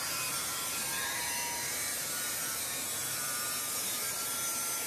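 Steady background whir of running machinery, even in level throughout, with faint high hum tones and no knocks or clicks.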